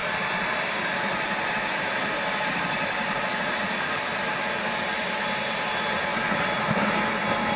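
Milwaukee M18 FUEL dual-battery (36 V) wet/dry shop vacuum running on its high speed, sucking water up through its hose out of a bucket. A steady motor and rushing-air noise that rises slightly near the end.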